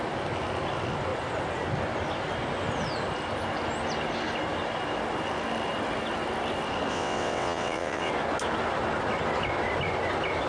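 Twin-engine turboprop airliner on its take-off run and lifting off, heard from a distance as a faint, even rumble that grows slightly louder toward the end. A single sharp click stands out about two-thirds of the way through, and a few short chirps come near the end.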